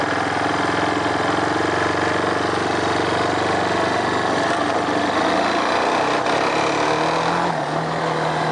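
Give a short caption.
1999 Kawasaki Bayou 220 ATV's single-cylinder four-stroke engine running steadily while riding in third gear.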